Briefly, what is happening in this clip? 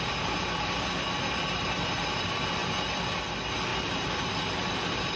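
Metal lathe running steadily with a constant motor and gear whine while the tool cuts a dish into the crown of a spinning aluminium piston.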